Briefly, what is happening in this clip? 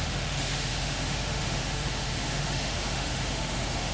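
Case IH 2388 combine harvesting corn. Its diesel engine and threshing machinery run with a steady drone that grows slightly louder as the machine comes closer.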